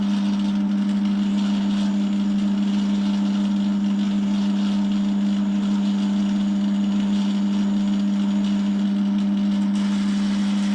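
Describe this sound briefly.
BL250D bench lathe running steadily through a light threading scratch pass, with the carriage driven along by the leadscrew.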